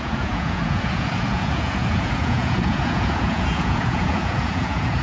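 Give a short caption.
Steady hum of road traffic passing along a busy road, with wind buffeting the microphone.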